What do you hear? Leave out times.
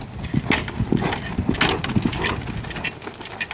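A Lusitano horse's hoofbeats at the canter on a sand arena.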